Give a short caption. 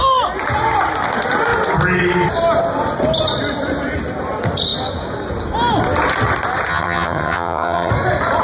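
A basketball dribbled and bouncing on a gym's hardwood court during play, sharp knocks that echo through the large hall, with voices of players and spectators.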